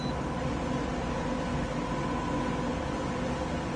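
Steady background hiss with a faint hum, with no distinct sound event. A thin high tone stops a fraction of a second in.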